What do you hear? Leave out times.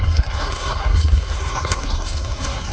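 Footsteps crunching on gravel, a run of short irregular steps, over a steady low rumble.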